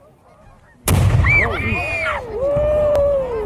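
A replica Revolutionary War field cannon fires once, about half a second in: a sudden loud boom. Right after it, a flock of waterfowl on the river sets up a clamour of overlapping calls as the birds are flushed by the shot.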